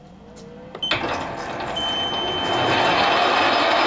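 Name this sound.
lathe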